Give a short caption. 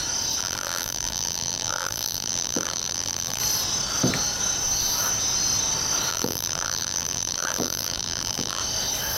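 Steady high chirring of crickets, with a few faint short taps and creaks scattered through it.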